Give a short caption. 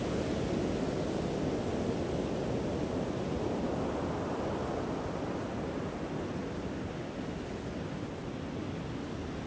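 Ocean surf.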